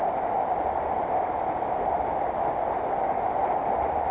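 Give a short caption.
Fast-flowing river water rushing steadily over a shallow, stony run.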